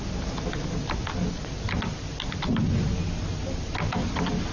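Computer keyboard being typed on: soft key clicks in short, irregular runs as a word is keyed in.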